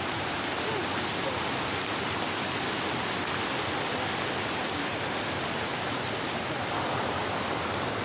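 Mountain creek rushing over boulders in small whitewater cascades: a steady, even rush of water.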